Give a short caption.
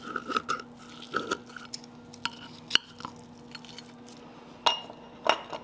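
Chopsticks tapping and clinking against ceramic plates and bowls while grilled fish is picked apart, in scattered sharp clicks with a few short ringing clinks.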